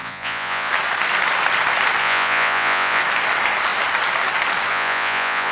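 Audience applause: a few scattered claps swelling within about a second into steady, dense clapping that eases slightly near the end.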